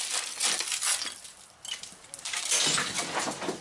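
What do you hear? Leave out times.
Sledgehammer blows knocking apart an old brick wall, with bricks and mortar chunks cracking, breaking loose and clattering down in bursts.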